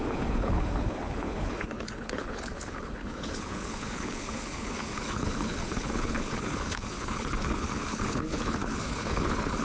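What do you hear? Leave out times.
Mountain bike ridden along a dirt trail: tyres rolling over dirt and stones, with scattered clicks and knocks as the bike rattles over bumps, and a steady rush of wind on the microphone.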